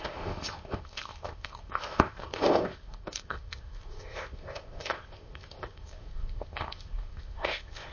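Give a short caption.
Musang King durian being eaten: chewing and sticky, wet mouth sounds with many sharp clicks, while the soft pulp is pulled apart in gloved hands.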